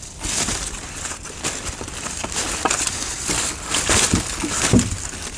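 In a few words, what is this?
axe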